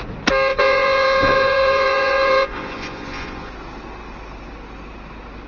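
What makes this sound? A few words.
car horn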